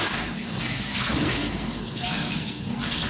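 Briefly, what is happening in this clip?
Water running from a kitchen tap into a sink as dishes are washed by hand, the flow rising and falling unevenly.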